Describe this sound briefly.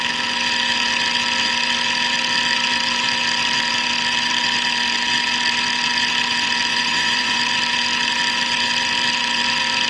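Hitachi DK522C-10 hard drive running a seek test: the spindle motor's steady whine with a continuous rapid buzz of the heads seeking back and forth across the tracks.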